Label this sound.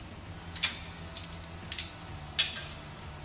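welding jig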